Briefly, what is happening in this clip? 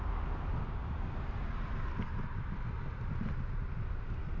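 A bicycle riding a trail: wind buffeting the microphone and tyre rumble on the path, with a few sharp knocks from bumps.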